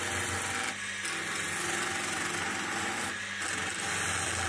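Wood lathe running with a skew chisel cutting a spinning walking-stick blank: a steady motor hum under the hiss of shavings peeling off the wood. The cut eases off briefly twice, about a second in and again after about three and a half seconds, as the chisel is lifted and re-engaged.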